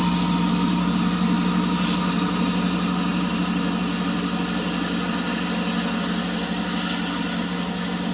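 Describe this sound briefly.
Diesel locomotive 1326, an EMD F59PHI, running as it pushes the commuter train away from the platform.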